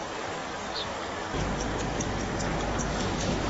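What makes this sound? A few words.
clock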